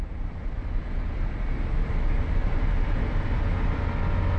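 Low rumble of a heavy truck and trailer on the road, with road and wind noise. It grows louder over the first couple of seconds, then holds steady.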